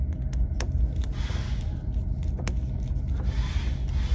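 Small screwdriver turning the screw of a plastic pluggable terminal block to clamp a wire: short scraping spells with a few sharp clicks.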